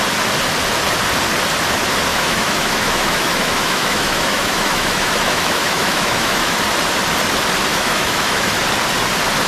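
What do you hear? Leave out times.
Creek rushing over rocks, a steady, even hiss of running water.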